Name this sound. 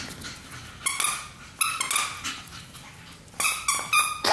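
squeaky toy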